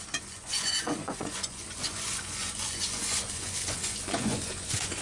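Bowls, chopsticks and dishes clinking and knocking during a meal, a scatter of short sharp clicks over a steady low hum.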